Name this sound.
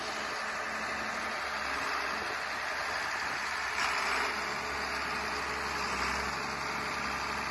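tractor engine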